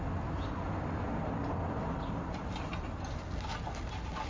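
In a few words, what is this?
wood fire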